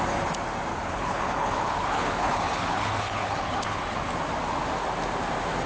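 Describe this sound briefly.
Ford 6.7-litre Power Stroke turbo-diesel V8 of a 2018 F-250 Super Duty idling steadily after start-up, heard from inside the cab.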